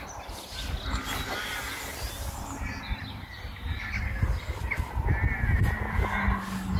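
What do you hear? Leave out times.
Crows cawing again and again, over a low rumble.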